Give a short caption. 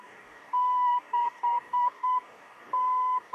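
Morse code (CW) heard through a WWII German Torn.Fu.b1 radio receiver.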